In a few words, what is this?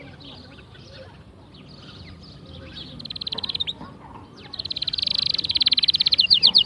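songbird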